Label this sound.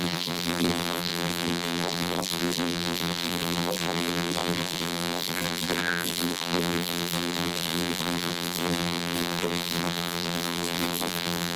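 rain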